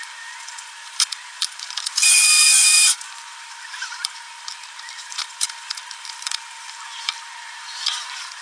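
Scattered light knocks and clicks of pine boards being set down and shifted on a wooden workbench, with one short hiss lasting about a second, about two seconds in.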